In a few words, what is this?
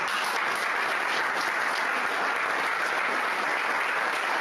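applause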